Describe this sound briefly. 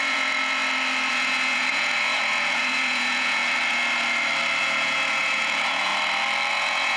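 Suzuki Gladius 650 V-twin motorcycle engine running under way, heard through a helmet-mounted camera.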